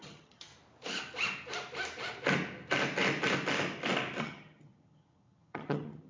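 Cordless drill working into a wooden board in a run of short pulses, followed by two short knocks near the end.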